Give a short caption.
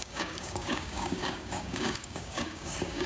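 Freezer frost crunching in a dense, continuous run of crackles as gloved hands squeeze and pack it into a lump and it is chewed.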